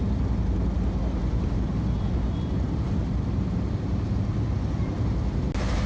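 River ferry's engine running with a steady low drone, the water and wind under it. Near the end the sound cuts abruptly to a brighter, hissier mix.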